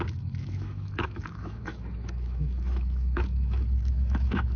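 Wooden pestle pounding cooked sticky rice mixed with sugarcane syrup in a plastic bucket: irregular thuds, roughly one to two strokes a second, the loudest near the end. A low steady rumble lies underneath and stops shortly before the end.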